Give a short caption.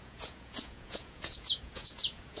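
Saffron finch singing.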